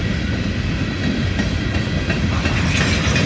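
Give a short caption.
Empty coal hopper cars of a freight train rolling past: a steady low rumble of wheels on rail with faint, steady high wheel squeal.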